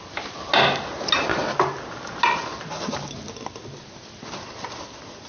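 A few faint clicks and knocks, the loudest about a second in, as a tube clamp is fitted by hand onto a motorcycle crash bar's tubing.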